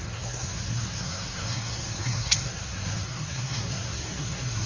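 Steady low outdoor rumble, with faint high chirps and one sharp click about two seconds in.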